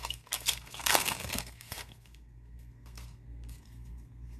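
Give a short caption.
Foil-plastic wrapper of a Donruss football card pack crinkling and tearing as it is ripped open by hand.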